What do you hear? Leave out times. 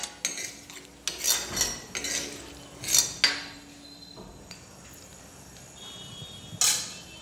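Metal utensil knocking and scraping against a kadai as dried red chillies are stirred in hot mustard oil, over a low sizzle of frying.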